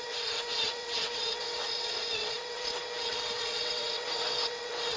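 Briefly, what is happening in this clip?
Bench grinder's wire wheel running with a steady motor hum, broken by repeated scratchy bouts of brushing as rusty vise parts are pressed against it to strip off rust.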